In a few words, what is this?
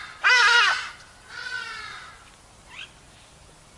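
cheetah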